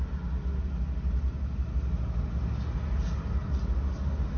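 A Suzuki car's engine idling with the car stopped, a steady low rumble heard from inside the cabin.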